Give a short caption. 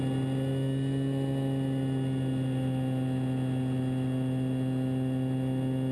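Multiplex Mentor RC plane's electric motor and propeller in flight, heard from the airframe as a steady hum.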